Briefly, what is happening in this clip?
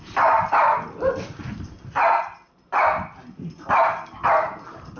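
Small spaniels barking excitedly in play, about a dozen short, sharp barks at irregular intervals, while they chase a laser dot.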